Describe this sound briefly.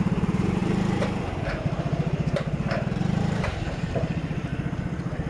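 Small engine running with a steady low rumble that swells and eases several times, with a few light clicks over it.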